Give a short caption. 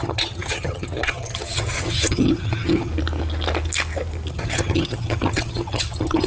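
Close-miked wet chewing and mouth sounds of someone eating garri fufu with slimy ogbono soup by hand.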